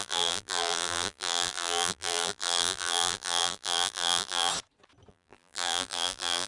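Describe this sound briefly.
Cordless compact drill boring a 1-inch auger bit through pine, run in its low-speed, high-torque setting. The motor whines steadily.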